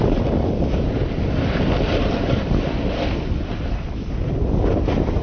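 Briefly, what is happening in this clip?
Wind buffeting a GoPro's microphone during a snowboard run, with the hiss and scrape of the board sliding over packed snow.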